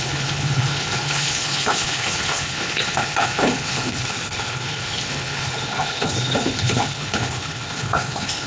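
Onions, tomatoes and ginger-garlic paste sizzling in hot oil in a nonstick kadai. A spatula stirs them, scraping and tapping against the pan now and then.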